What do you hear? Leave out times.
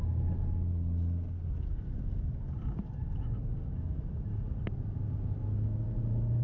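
Hyundai i20's four-cylinder engine heard from inside the cabin as the car is driven around a track, its revs climbing and dropping back several times, over a steady low rumble of tyres and road.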